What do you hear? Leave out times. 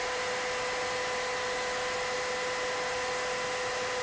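Bench belt sander running loud and steady.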